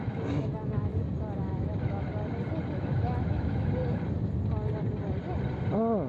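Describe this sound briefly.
Motorcycle riding along at a steady pace, its engine and road noise mixed with wind rushing over the microphone.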